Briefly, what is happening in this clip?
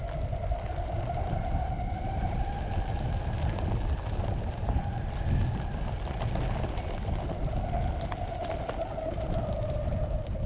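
Electric skateboard drive whining steadily, the pitch wavering up and down with speed, over the low rumble of wheels rolling on a rough dirt track and wind on the microphone.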